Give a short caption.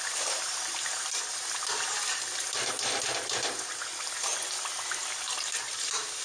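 Dough pieces deep-frying in hot oil, a steady sizzle with frequent sharp clicks, as a slotted metal skimmer lifts the fried pieces out of the enamel pot.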